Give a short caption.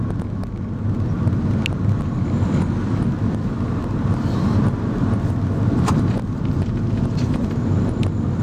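A car driving along a winding road, heard from inside the cabin.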